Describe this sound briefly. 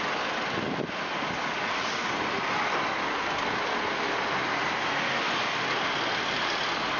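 Street traffic noise on a busy city street: a steady mix of vehicle engines and tyres, with passers-by's voices in the background.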